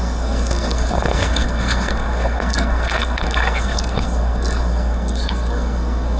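Plastic soda bottle being handled and its screw cap twisted off: a run of small clicks and crackles with one sharp click near the middle, then quiet apart from a steady low hum.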